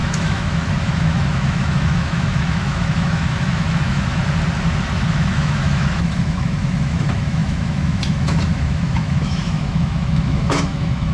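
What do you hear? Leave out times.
Napa cabbage cooking in a frying pan on a gas stove over a steady low hum and a hiss. Scattered clicks and knocks of utensils on the pan.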